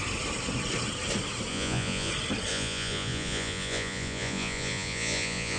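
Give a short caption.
Unrebuilt Bulleid light Pacific steam locomotive and its train of coaches passing close by: a loud steady rolling rumble with rapid clicks of wheels over rail joints and some hiss.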